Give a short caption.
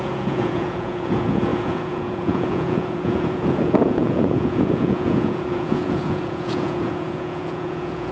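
Off-road vehicle engine and drivetrain running at trail speed, heard from inside the cab.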